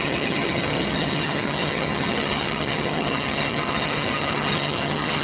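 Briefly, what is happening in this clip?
Yellow on-track maintenance train, a tamper, running past along the platform: a steady train rumble with a high whine of several tones held above it the whole way.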